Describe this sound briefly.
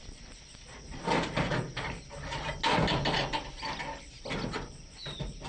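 Gutter work: irregular knocks, bangs and short scrapes as gutter sections and brackets are handled and fixed in place.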